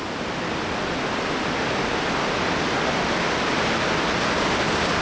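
Ocean surf washing onto a beach: a steady rush of waves that fades in and builds slowly, then cuts off abruptly near the end.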